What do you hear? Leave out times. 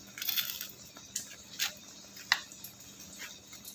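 Irregular light clicks and taps, a dozen or so spaced unevenly over a faint steady hum.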